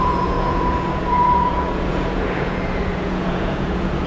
Soundscapes > Urban
Sky Princess being loaded at Southampton Docks Lots of beeping and banging/crashing from the loading machinery.